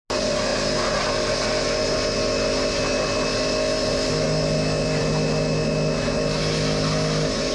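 Pressure washer running steadily while its jet cleans an excavator bucket; it starts abruptly just after the beginning. An extra steady hum comes in about four seconds in and stops about three seconds later.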